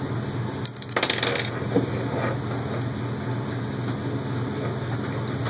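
Light metallic clicks and clinks of small screws and standoffs against a metal motor mount plate as they are fitted by hand, a few in the first half and one near the end, over a steady low hum.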